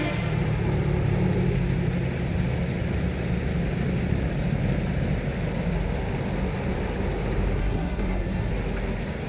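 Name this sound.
horn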